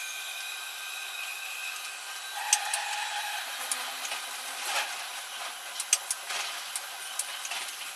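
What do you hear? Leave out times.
Metro train running through a tunnel, heard from the cab in time-lapse: a quick string of sharp rail clicks and knocks over steady running noise. A high whine rises and falls several times.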